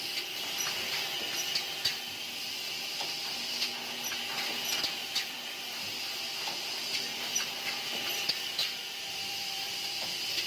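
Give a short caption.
Automatic edge banding machine running: a steady motor whine and hiss, with frequent sharp clicks and knocks throughout.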